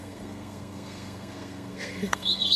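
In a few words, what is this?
bird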